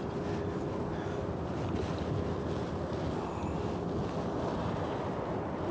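Steady wind noise and water around a small aluminium fishing boat on a lake, with a faint steady hum in the first half and a few light ticks.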